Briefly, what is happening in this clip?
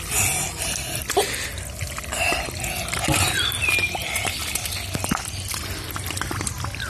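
Hands squelching and sloshing through wet, watery pond mud, with trickling water and irregular sharp slaps and smacks.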